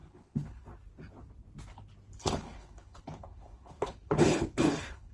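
A few short scratchy rustles of a stiff hand brush against carpet, the loudest near the end.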